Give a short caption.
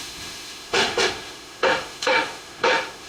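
Wire rabbit cage rattling and clanking as a rabbit is taken out.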